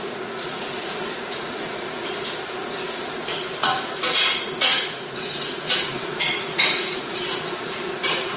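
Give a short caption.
Garlic sizzling in hot olive oil, stirred with a metal utensil that scrapes and clinks irregularly against the pan.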